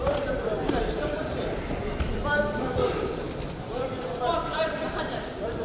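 Voices of spectators and coaches calling out across a large sports hall, with a few short sharp knocks.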